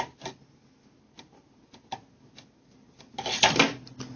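Small plastic clicks and taps as toy puppy figures and a plastic playset are handled, a few separate clicks about a second or less apart, then a louder clattering rustle near the end.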